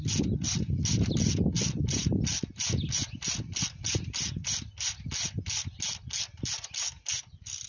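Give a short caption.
Hand socket ratchet clicking in quick runs as a bolt is turned on the engine.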